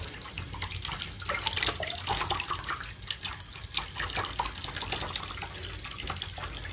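Water splashing and dripping lightly in a small tub as a hand wets a rabbit's fur, with scattered small drips and splashes rather than a steady stream.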